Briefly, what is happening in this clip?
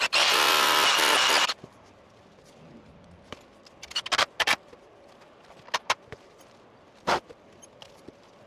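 Power drill running in short bursts, fixing softwood studwork timbers.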